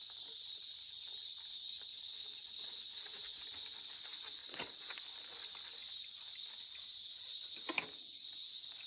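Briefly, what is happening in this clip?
Steady, high-pitched drone of insects in the summer bush, with a few faint clicks.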